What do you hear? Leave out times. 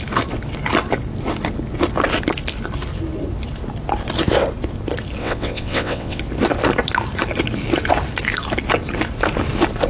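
Close-miked biting and chewing of crunchy crumb-coated fried corn dogs with stretchy melted cheese inside: a dense, irregular run of crisp crackles and crunches with chewing between bites.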